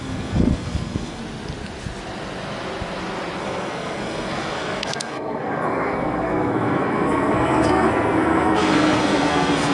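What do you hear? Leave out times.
Wind buffeting a phone microphone.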